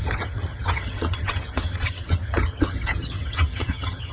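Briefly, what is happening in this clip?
Close-up eating.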